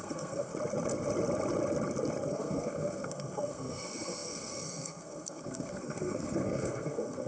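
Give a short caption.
Scuba regulator breathing heard underwater.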